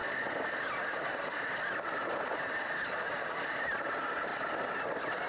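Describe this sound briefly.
Radio-controlled car's motor and drivetrain whining steadily as it drives along, picked up close from a camera mounted on the car, with small rises and falls in pitch.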